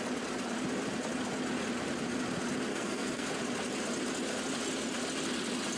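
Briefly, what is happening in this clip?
UAZ-469's four-cylinder petrol engine idling steadily, with no revving.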